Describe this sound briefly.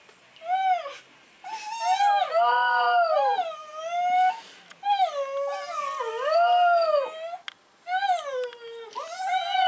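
Border Terrier howling in a series of drawn-out howls that rise and fall in pitch, with short pauses between them.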